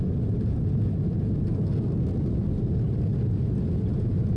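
Airbus A330 airliner on its takeoff roll, heard inside the cabin: a loud, steady, low rumble of the jet engines at takeoff power and the runway.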